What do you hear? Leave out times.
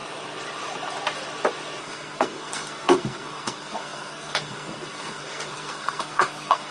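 Light knocks and clicks at irregular times as a long-handled floor mop is pushed and bumped over a hard floor, over a faint steady hum.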